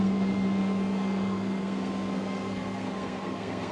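Steady drone of a Flight Design ultralight's engine and propeller in cruise flight, heard inside the cockpit: one even, unchanging pitch over a rushing background noise.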